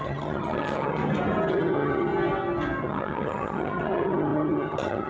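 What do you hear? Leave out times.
A heavy ring of ten church bells ringing rounds, heard from the ringing chamber. The bells were cast by Thomas Janaway (1772) and John Warner & Sons (1879).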